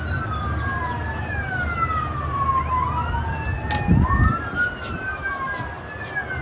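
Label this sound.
siren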